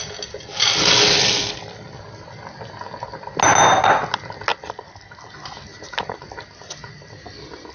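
Frozen green peas tipped from a glass bowl into a stainless-steel pot, a rattling rush lasting about a second, followed a couple of seconds later by one loud metallic clank against the pot that rings briefly, then a few light clinks.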